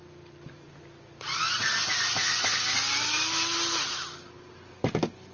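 Electric drill-driver spinning for about three seconds as it undoes the screws holding an RC car's wheel, its pitch creeping up before it winds down, followed by a short sharp click.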